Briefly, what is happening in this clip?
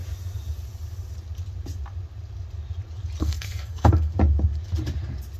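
Wooden spatula scraping and knocking against an aluminium pan as lumps of cold butter are pushed around.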